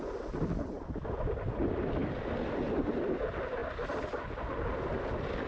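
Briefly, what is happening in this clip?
A snowboard running over snow, the board scraping steadily, with wind rumbling on the microphone.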